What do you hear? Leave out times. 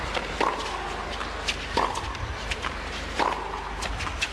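Tennis ball struck back and forth by two players' racquets in a baseline rally.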